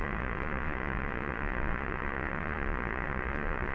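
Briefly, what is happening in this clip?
Steady, soft pink noise layered for sleep, heaviest in the deep low end and cut off above the mid-highs so it carries no hiss. It runs on evenly without any change or event.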